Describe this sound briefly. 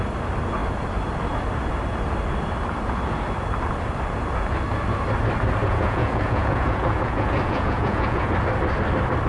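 LV-class steam locomotive running slowly with a steady rumble and hiss of steam.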